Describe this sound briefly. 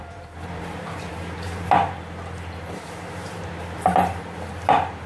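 Sharp wooden knocks of a rolling pin and round wooden rolling board while chapati dough is folded and rolled out, four of them at uneven gaps, with a steady low hum underneath.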